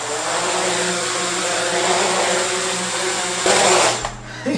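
Modified DJI Mavic Air 2 drone's motors and propellers spinning up to a steady whir, with a louder surge about three and a half seconds in as it lifts briefly off the carpet, then dropping away.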